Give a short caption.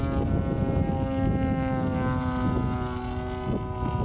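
Yak-55 aerobatic plane's nine-cylinder radial engine and propeller droning overhead.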